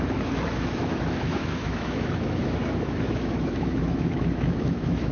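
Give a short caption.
Sport-fishing boat's engine running steadily, with rushing water and wind buffeting the microphone.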